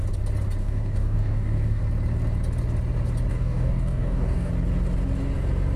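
Scania 113 truck's six-cylinder diesel running steadily at low road speed, heard from inside the cab as a low, even drone.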